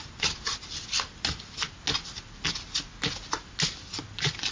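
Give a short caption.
A deck of oracle cards shuffled by hand, packets slid and dropped from one hand to the other.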